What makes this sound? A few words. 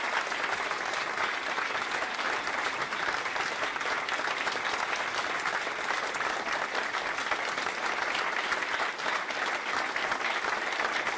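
applause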